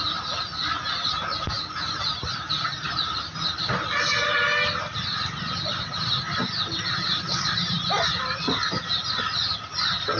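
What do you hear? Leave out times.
Small birds chirping steadily in the background.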